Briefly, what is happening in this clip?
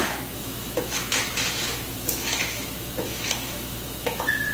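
Carbide paint scraper pulled in short strokes across a painted wood-veneer dresser top, lifting off paint and old varnish: faint, irregular scrapes and ticks.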